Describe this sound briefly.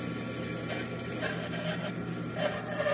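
Bandsaw running, its blade cutting through a block of basswood.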